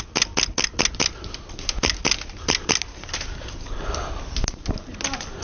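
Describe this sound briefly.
Airsoft gunfire.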